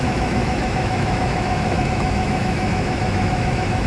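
Drill press running at low speed, about 750 rpm, feeding a twist drill down into aluminum bar stock. A steady hum with a steady whine, no knocks or breaks.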